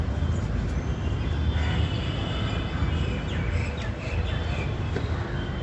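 Jungle babblers calling: a cluster of short, high calls from about two to four seconds in, with a few fainter calls later, over a steady low background hum.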